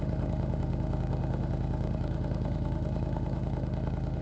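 2020 Ford Mustang's V8 idling steadily through its quad-tip exhaust, a low even burble, with the active exhaust not in its loudest mode.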